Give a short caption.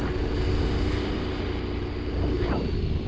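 Adventure motorcycle's engine running at a steady cruise on a rough dirt road, its pitch wavering a little with the throttle, with wind rush and a few knocks from the tyres and suspension over the uneven surface.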